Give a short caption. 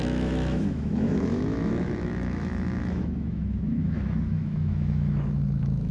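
ATV engine running under load on a dirt trail, its revs rising and falling as the throttle is worked.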